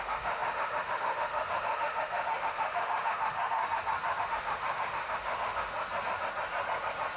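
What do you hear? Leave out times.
HO scale model of Union Pacific steam locomotive No. 844 running.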